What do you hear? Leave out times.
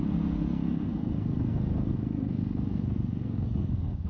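Suzuki Thunder 250 motorcycle engine running under way on the road, its pitch rising and falling as it accelerates and shifts gears, with steady wind and road noise.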